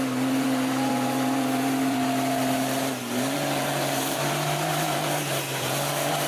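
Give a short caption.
Lifted mud-bog pickup truck's engine held at high revs under full throttle as the truck plows through deep mud: a loud, steady drone whose pitch steps up or down a few times.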